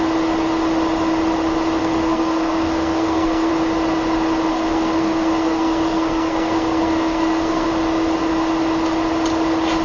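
A faint steady hum at one pitch, unchanging throughout, over low room hiss.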